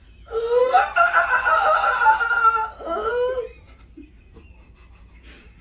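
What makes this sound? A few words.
laughter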